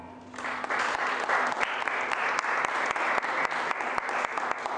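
Audience applauding, starting about half a second in as the last sung chord dies away, and thinning out near the end.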